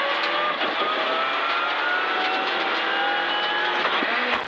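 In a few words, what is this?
car engine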